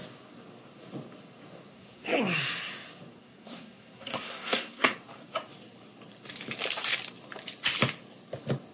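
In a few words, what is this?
handling noise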